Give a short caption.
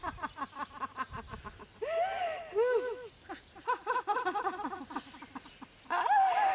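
A young woman laughing loudly and at length. It starts as a fast run of falling "ha-ha" pulses.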